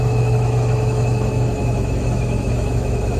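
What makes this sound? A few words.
drill press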